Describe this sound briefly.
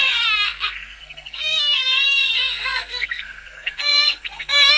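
Birds chirping and twittering over a soft hiss.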